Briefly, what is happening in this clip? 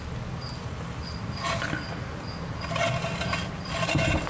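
Water monitor's claws scratching and scrabbling on tile and loose soil substrate as it moves about.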